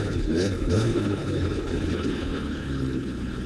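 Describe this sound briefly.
2015 Kawasaki KX85's two-stroke single-cylinder engine revving up and down a few times as the bike slows and stops.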